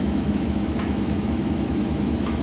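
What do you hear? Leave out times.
Commercial electric masala grinding mill running steadily while grinding spice into powder. It makes an even mechanical drone with a faint steady tone above it and scattered light ticks.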